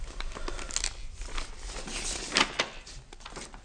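Sheets of paper rustling and crinkling in short, irregular bursts as they are handled.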